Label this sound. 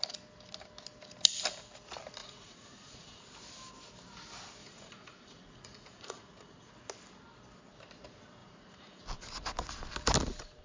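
drone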